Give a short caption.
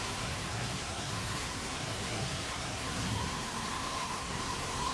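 Steady rushing roar of the tall Curug Semawur waterfall.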